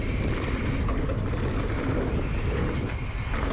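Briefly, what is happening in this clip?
Wind rushing over a GoPro's microphone during a fast mountain-bike descent on a dirt trail, mixed with the rumble of knobby tyres on dirt and the bike's rattle, loud and steady.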